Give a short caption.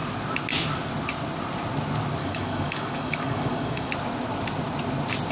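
Wood fire crackling in a small sap-boiling stove.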